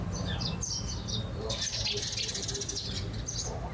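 Outdoor birds chirping in short, high calls, with a burst of rapid high chattering in the middle lasting about a second and a half, over a low steady rumble.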